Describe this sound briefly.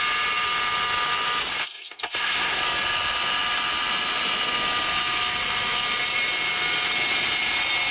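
Handheld electric jigsaw cutting through steel plate, running steadily.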